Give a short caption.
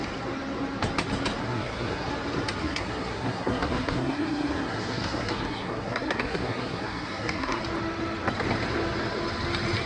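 Narrow-gauge electric tramcar running along the track: the traction motors whine, rising steadily in pitch as the tram picks up speed, over the rumble of the wheels on the rails with scattered clicks.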